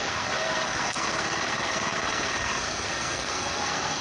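Steady outdoor background noise, with a faint rapid repeating note that stops nearly three seconds in and a single faint click about a second in.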